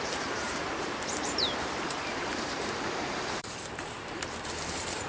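Steady outdoor background hiss with a few short bird chirps, one a quick falling whistle about one and a half seconds in. The background drops out for an instant a little past halfway.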